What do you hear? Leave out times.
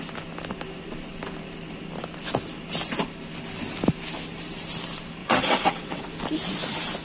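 Handling of a fabric lanyard with a metal lobster-claw clip: soft rustles of the ribbon and scattered clicks.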